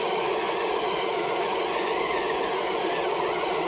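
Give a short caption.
Radio-controlled model T-34-style tank running.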